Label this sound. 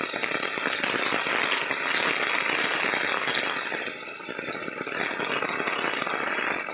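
rain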